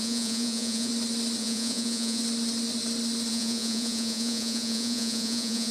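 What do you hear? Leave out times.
TIG welding arc burning steadily on a tube joint turning on a rotary positioner: an even hiss with a constant low hum under it, unbroken throughout.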